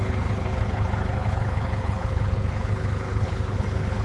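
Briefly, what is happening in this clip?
Case W14H wheel loader's A336BD diesel engine idling steadily: an even low hum with a few constant tones above it.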